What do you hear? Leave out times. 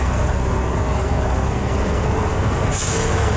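Volvo F12 truck's diesel engine running, heard from inside the cab as the truck drives.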